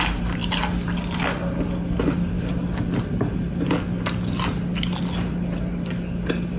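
Close-miked biting and chewing of fried calamari (battered squid rings): a string of short crunches and mouth clicks. She herself calls the calamari overcooked and rather tough.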